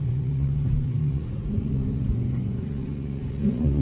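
Dodge Charger SRT 392's 6.4-litre HEMI V8, heard from inside the cabin as the car slows and downshifts: the engine note changes pitch partway through, and a quick rising rev blip near the end marks a downshift.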